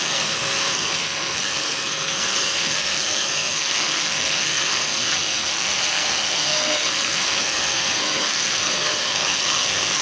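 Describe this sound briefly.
Hand-held electric angle grinder running steadily with its wheel pressed against a steel post, polishing the metal: a constant motor whine under a dense hiss from the wheel on the steel.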